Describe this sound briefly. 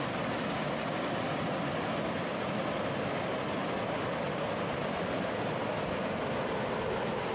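Steady rush of a rocky mountain stream's water pouring over small cascades and falls.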